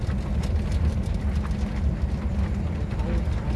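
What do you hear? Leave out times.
Steady low rumble of a moving vehicle, with wind buffeting the microphone.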